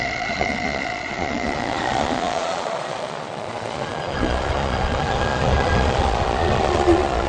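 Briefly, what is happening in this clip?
Electric commuter train running along station tracks: steady whining and squealing tones over the wheels.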